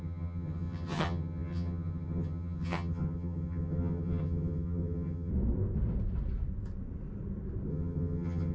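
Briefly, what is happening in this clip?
Inside the driver's cab of a Stadler RABe 515 'Mutz' electric multiple unit rolling slowly over points into a station: a steady low rumble with irregular sharp clicks and knocks.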